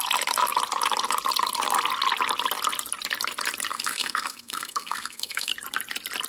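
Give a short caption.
Water dripping and trickling into a stainless steel kitchen sink, with many small drip ticks.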